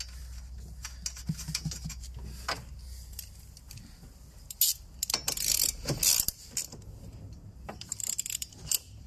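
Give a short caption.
Hand socket ratchet clicking in repeated short bursts as 13 mm strut-top nuts are run down and tightened.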